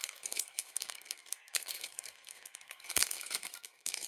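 Plastic wrapping and foil booster-pack packaging crinkling as they are handled, with one sharp knock about three seconds in.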